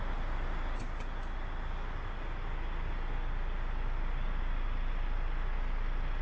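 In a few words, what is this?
truck engine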